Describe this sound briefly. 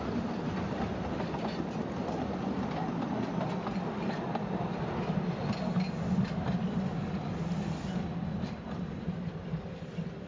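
Narrow-gauge steam locomotives passing at close range. The 1899 Krauss engine Sragi No.1 runs by with its train, a dense rapid clatter of exhaust beats and wheels on the rails.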